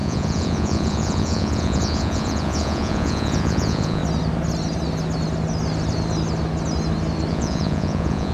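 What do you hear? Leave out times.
Low, steady engine drone of a passing coast guard patrol ship under way at speed, over a rushing haze.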